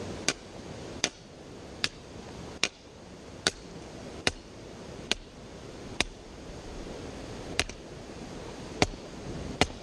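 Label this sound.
stream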